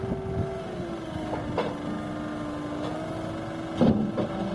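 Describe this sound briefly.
Cat 299D2 compact track loader's diesel engine and hydraulics running under load, the pitch shifting up and down as the machine turns and lowers its bucket. A few sharp metallic clanks come from the machine.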